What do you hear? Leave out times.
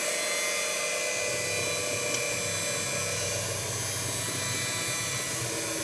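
Electric hand mixer running steadily on speed setting 1, its beaters turning through brownie batter in an enamel pot, with a steady motor hum.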